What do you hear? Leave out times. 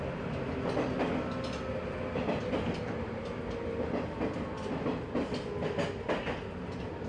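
Running sound inside a JR 185 series electric train's motor car, heard from the vestibule: steady rumble with the wheels clicking over rail joints, and motor and gear whine slowly falling in pitch as the train slows.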